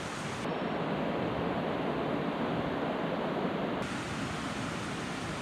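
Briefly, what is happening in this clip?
Steady rushing of a hill stream, an even wash of water noise.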